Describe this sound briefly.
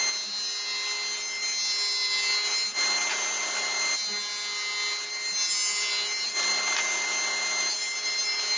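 Table saw running with its blade nibbling a slot into a wooden lantern frame in repeated passes.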